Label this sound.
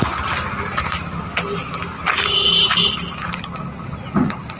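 vehicle engine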